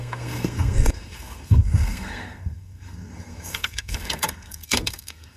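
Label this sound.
clicks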